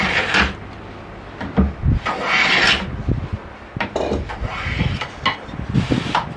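Metal hand plane cutting a thin wooden strip in a planing jig: a few planing strokes, each a shearing hiss, with short knocks of the plane on the wood between strokes.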